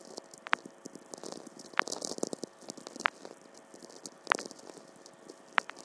Baltakarčiai, Lithuania, VLF listening
some "whistlers" heard. and rhytmic clicks of "electric shepherd" in the meadow